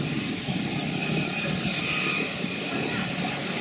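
Steady outdoor background noise of distant traffic, with no distinct events.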